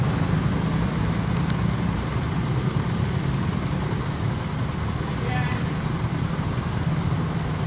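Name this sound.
ambient noise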